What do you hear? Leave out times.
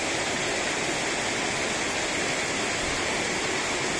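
Flowing water rushing steadily.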